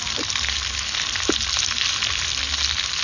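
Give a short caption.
Chicken drumsticks sizzling as they shallow-fry in oil in a steel wok.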